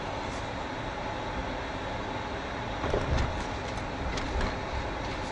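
Steady road and engine noise heard inside a moving Jeep's cabin, with a low bump about two and a half seconds in. A man's voice starts just before the end.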